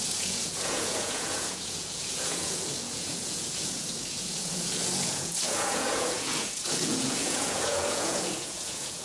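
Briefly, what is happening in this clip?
Garden hose running, its spray hissing and splashing on a car's bodywork and into a wash bucket during a hand car wash, with a couple of sharp knocks and louder bursts of splashing later on.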